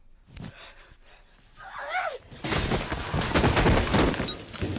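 A thud, a short cry about two seconds in, then from about two and a half seconds a loud, dense run of crashing and banging impacts from a violent struggle.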